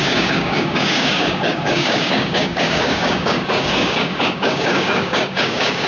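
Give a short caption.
Durango & Silverton K-36 steam locomotive No. 480 arriving.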